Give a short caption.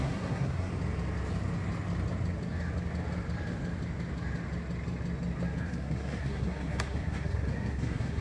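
Toyota Qualis engine running steadily at low speed as the vehicle creeps along, a low even hum.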